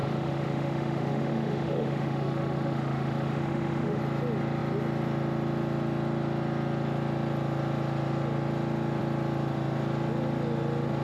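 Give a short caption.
Cub Cadet riding mower's engine running at a steady idle, its speed unchanging.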